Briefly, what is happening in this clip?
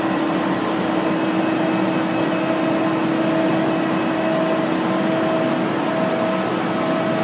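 Steady hum of machine-shop equipment, an even whir with a low steady tone and a higher tone that cuts in and out.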